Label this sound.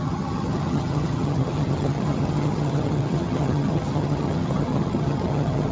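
freight train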